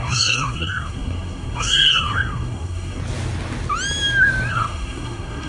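A young Bengal kitten mewing: three high, thin mews, each rising then falling in pitch, the last one the longest.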